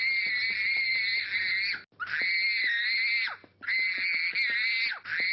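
A young child shrieking in a tantrum: four long, very high-pitched screams, each a second or two long, with a short break for breath between them.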